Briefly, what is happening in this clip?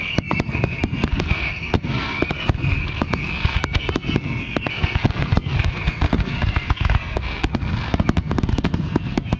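Aerial fireworks display in a rapid, unbroken barrage of bangs, with many short whistles falling in pitch all through it.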